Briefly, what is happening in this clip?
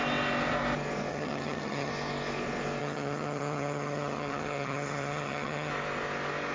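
Pressure washer running steadily, its motor humming under the hiss of the water jet on a car's bodywork.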